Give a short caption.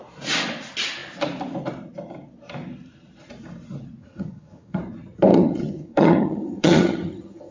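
Irregular knocks, clicks and rubbing from a cabinet gas strut and its plastic mounting bracket being handled and pressed into place against the cabinet door.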